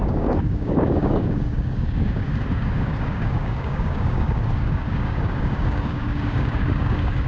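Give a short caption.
Strong wind buffeting a microphone carried on a moving electric scooter, a heavy steady rumble throughout.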